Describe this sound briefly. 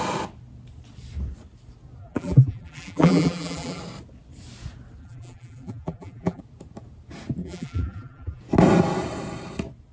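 Needle and embroidery thread being pulled through fabric stretched in a hoop: a sharp pop as the needle pierces.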